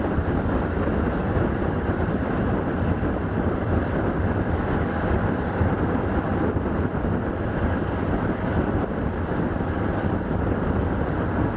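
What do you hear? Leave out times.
Passenger train running at speed, heard from an open carriage window: a steady rush of wind mixed with the rumble of wheels on the rails.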